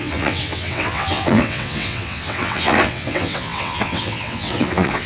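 Small birds chirping faintly: many short, high calls that fall in pitch, with a few soft knocks and rustles.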